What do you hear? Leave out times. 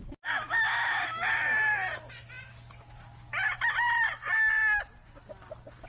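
Roosters crowing.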